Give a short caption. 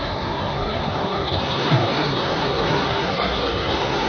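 Surf breaking and washing up a sandy beach.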